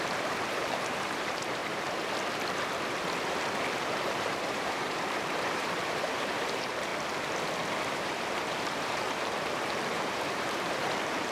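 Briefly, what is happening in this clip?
Shallow river rushing over rocks in a small rapid, heard from just above the water: a steady, even rush and splash with no breaks.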